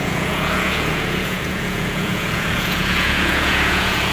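Steady low drone of a vehicle engine running, with a faint rushing noise that swells a little in the middle.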